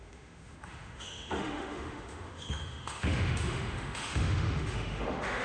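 Table tennis rally in a sports hall: the celluloid-type ball clicking off bats and table, with short high squeaks of shoes on the court floor. A broad wash of noise swells in steps from about one and a half seconds in and cuts off abruptly at the end.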